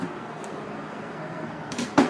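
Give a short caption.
Kitchen knife slicing a cucumber into thin rounds.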